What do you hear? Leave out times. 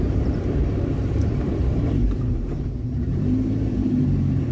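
Car driving, with a steady engine and road rumble.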